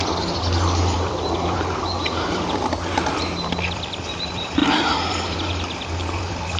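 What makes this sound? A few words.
ambient noise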